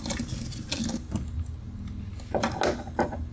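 Small metallic clicks and clinks as a vintage Orient diver watch and its steel link bracelet are handled and turned over, with the sharpest cluster about two and a half seconds in.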